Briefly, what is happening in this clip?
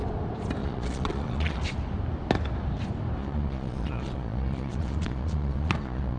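Tennis balls being hit and bouncing on a court.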